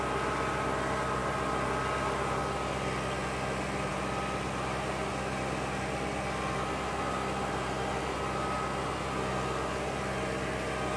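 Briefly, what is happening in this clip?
Case 100 HP farm tractor's diesel engine running steadily, heard from the operator's seat as the tractor works across a flooded paddy.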